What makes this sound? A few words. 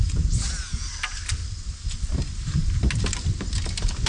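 boat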